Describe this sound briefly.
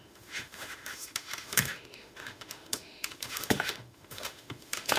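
Plastic ring light parts being handled and fitted together: scattered clicks and knocks with some rustling.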